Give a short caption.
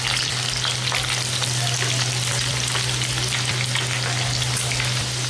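Lumps of egg-and-flour pakora batter deep-frying in well-heated oil in a kadai.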